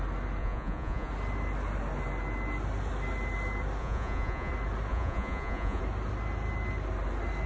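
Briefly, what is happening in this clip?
Heavy diesel earthmoving machine running steadily with a deep engine rumble, its reversing alarm giving a steady series of evenly spaced high beeps.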